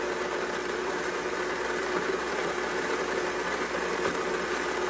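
Electric blender motor running steadily, puréeing raisins with juice into a thick paste.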